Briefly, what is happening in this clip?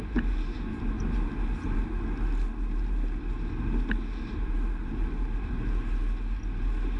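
Steady low rumble of a Vauxhall Astra GTC hatchback driving along, engine and tyre noise heard from inside the cabin, with a few faint ticks.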